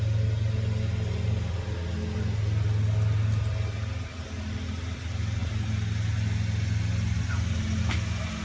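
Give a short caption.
A steady, low machine hum, like a motor running, that swells and eases a few times.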